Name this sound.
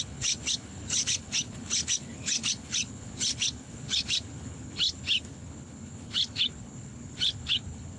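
nestling bird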